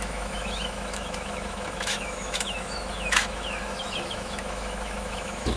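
Insects buzzing steadily in the background, broken by a few short sharp clicks and faint chirps.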